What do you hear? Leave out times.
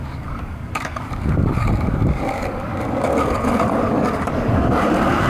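Skateboard wheels rolling on asphalt, with a few sharp clicks of the board.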